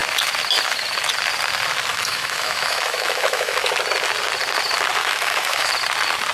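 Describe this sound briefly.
Close-up eating sounds: chewing roasted chicken drumsticks, with spoon clinks and scrapes on a metal plate heard as many faint sharp clicks.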